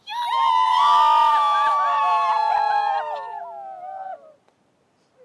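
Several girls' and women's voices shouting together in long, high calls that slide down in pitch, lasting about four seconds: a group whoop as the Smrtka, the straw Death effigy, is thrown into the stream.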